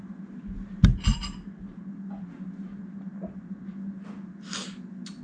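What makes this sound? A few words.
bowl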